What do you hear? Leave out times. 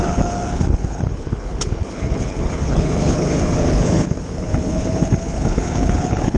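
Go-kart engine heard from the driver's seat at racing speed, its pitch rising as it accelerates and falling away each time the kart slows for a corner, several times over, over a heavy low rumble.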